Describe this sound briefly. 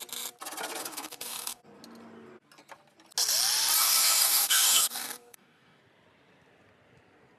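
Sped-up, choppy bodywork sound: quick runs of clicking and tapping, and two loud bursts of an angle grinder working the steel rocker panel.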